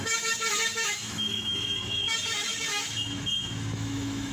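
Vehicle horn sounding twice, each blast about a second long, over a steady engine hum.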